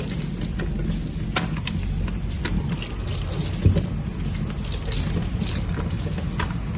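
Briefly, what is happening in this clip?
Kitchen tap running into a stainless steel sink as food is rinsed under the stream.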